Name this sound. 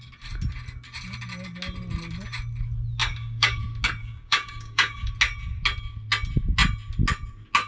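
hammer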